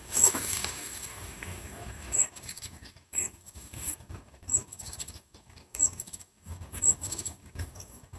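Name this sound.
train horn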